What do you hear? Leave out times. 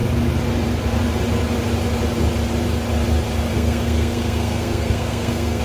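A steady mechanical drone, like a motor or engine running, with an even low hum.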